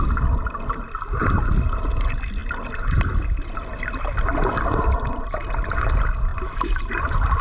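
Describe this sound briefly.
Water gurgling and sloshing close to the microphone, muffled, over a steady low rumble.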